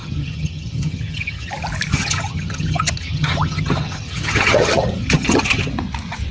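Water splashing and trickling as a fish struck by a slingshot fishing dart is dragged out of shallow water onto the bank, with scattered knocks and rustles. It grows louder about four and a half seconds in.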